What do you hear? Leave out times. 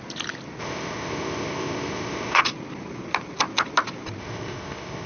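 Scattered sharp clicks and knocks of kitchen work with cut pineapple in a glass bowl.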